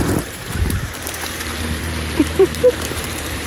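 Handling rumble and brushing of undergrowth against the camera, with a couple of dull thuds early on and three short pitched squeaks about a quarter-second apart near the end.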